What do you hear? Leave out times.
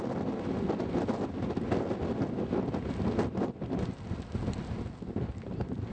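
Strong wind buffeting the camcorder's microphone: a loud, gusting low rumble that the speaker calls terrible.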